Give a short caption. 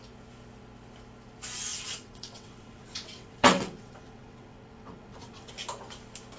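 Workshop handling noises as wooden jig parts and a cordless drill are moved and fitted.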